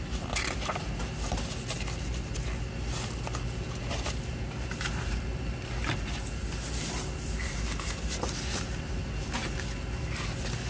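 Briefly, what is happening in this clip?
Hands handling a plastic CD jewel case with its paper booklet and photo card: scattered sharp plastic clicks and short paper rustles.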